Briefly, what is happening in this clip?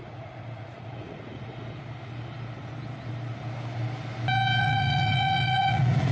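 Pakistan Railways Green Line express passing at speed. Its diesel locomotive sounds its horn in a long blast, a short one.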